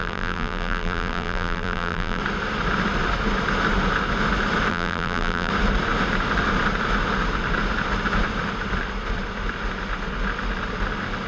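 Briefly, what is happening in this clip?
Sport motorcycle's engine running at a steady cruise, with wind and road noise on the bike-mounted camera's microphone.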